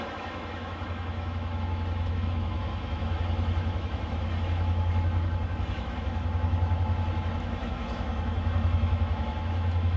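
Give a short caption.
HO-scale model freight train running on the layout, led by a Great Northern diesel locomotive.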